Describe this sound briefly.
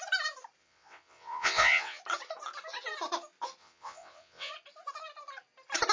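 Fast-forwarded voices.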